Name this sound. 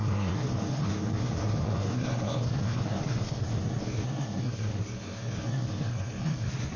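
rumble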